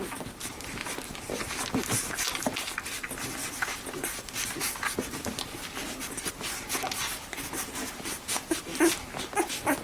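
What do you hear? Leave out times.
A litter of newborn puppies nursing, with many small wet suckling clicks and smacks.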